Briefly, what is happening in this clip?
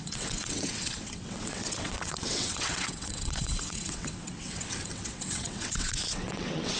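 Irregular light knocks, scuffs and rustling of handling noise on the ice: boots, clothing and fishing gear being moved while playing a hooked fish.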